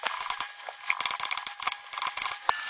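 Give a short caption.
A knife clicks quickly against a wooden cutting board as carrots are diced.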